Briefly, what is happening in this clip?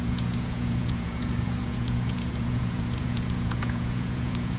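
Eastern gray squirrel gnawing and crunching food at a wooden feeder: scattered sharp clicks and cracks at irregular intervals. A steady low hum runs underneath.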